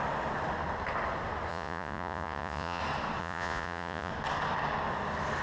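Steady hum and echoing wash of an indoor ice rink, with a few faint knocks from play at the far end of the ice.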